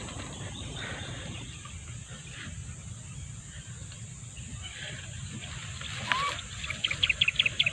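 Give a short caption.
Birds calling now and then over a steady outdoor background.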